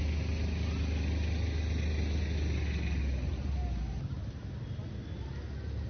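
Motor scooters and motorcycles riding past through hail-covered slush, their engines running, with a strong low rumble that eases off about four seconds in.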